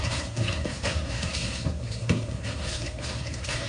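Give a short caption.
Scattered light clicks, taps and rustling of small objects being handled, over a steady low hum.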